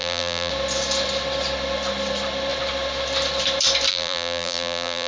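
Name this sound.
plastic packaging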